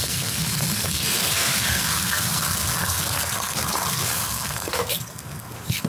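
Beaten egg mixture sizzling in a hot pan, a steady hiss that dies down about five seconds in to quieter, scattered pops and crackles.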